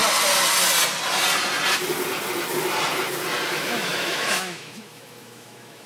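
Steam hissing hard from the steam line of a distillery's mash-cooking tank, cutting off sharply about four and a half seconds in. The line is being opened to blow out its water so that the steam goes into the tank to heat the mash.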